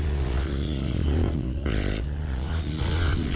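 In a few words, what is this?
dirt bike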